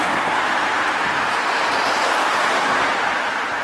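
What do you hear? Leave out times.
Two cars passing close by one after the other, their tyre and engine noise swelling and fading away.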